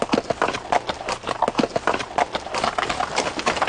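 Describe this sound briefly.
Horses' hooves clopping on rock as two horses climb a rocky trail: a quick, irregular run of overlapping hoof strikes.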